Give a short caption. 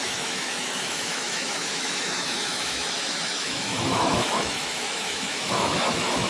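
Handheld hair dryer blowing steadily on a wet dog.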